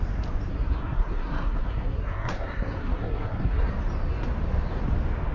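Outdoor ambience while walking over old stone paving: a steady low rumble, with a few sharp footstep clicks on the stones.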